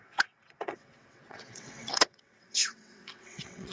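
A DC fast-charging connector being handled and plugged into the Kia EV6's charge port: several clicks and knocks, the sharpest about two seconds in. A steady low hum sets in during the last second.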